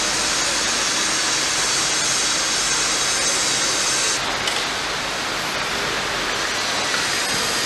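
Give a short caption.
Steady ambient noise of a car assembly hall: an even hiss and hum of machinery and ventilation.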